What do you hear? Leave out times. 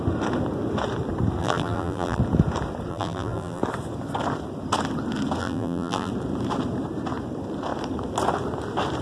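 Footsteps of a person walking across a bare dirt construction yard.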